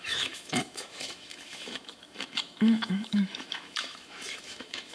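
Close-miked wet chewing, lip-smacking and sucking of a person eating a saucy seafood boil by hand, with scattered mouth clicks. A short hummed vocal sound comes about three seconds in.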